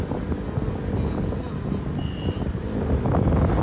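Motorcycle riding: wind buffeting the microphone over the engine and road rumble. A single brief high beep sounds a little after two seconds in.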